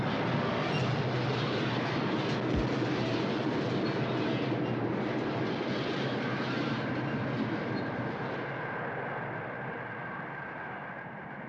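Subway train running past on the tracks: a loud, steady rumble and rattle that slowly fades away over the last few seconds, with a faint high whine through the second half.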